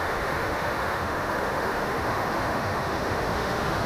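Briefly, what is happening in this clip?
Wind rushing over a keychain camera mounted on an RC plane in flight, a steady roar of airflow.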